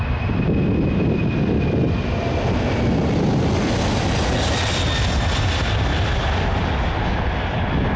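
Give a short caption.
Boeing 747-400's four jet engines at takeoff thrust as it rolls past and lifts off.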